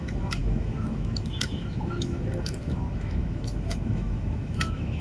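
Small plastic Rubik's cube clicking as its layers are twisted by hand: irregular sharp clicks, about one or two a second.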